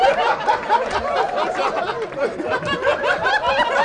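A studio audience and the people on stage laughing together, many voices overlapping in one long burst of laughter.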